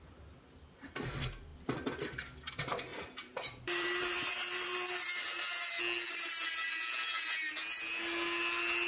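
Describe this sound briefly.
Handheld rotary tool running at high speed, grinding against the steel wheel-axle ends of a pressed-steel toy truck to free the wheels.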